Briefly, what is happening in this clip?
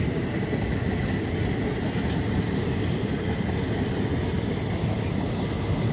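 Indian Railways diesel-hauled passenger train passing: a steady rumble of the locomotive and the coaches' wheels on the rails.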